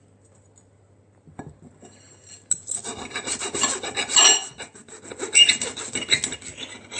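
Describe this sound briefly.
Metal knife and fork scraping and sawing against a plate while cutting pancakes, in irregular rasping spells with short pauses.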